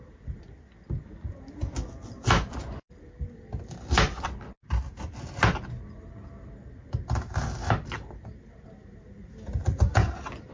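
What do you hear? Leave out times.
Knife cutting an onion.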